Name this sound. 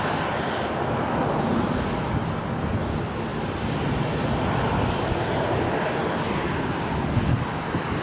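jet engine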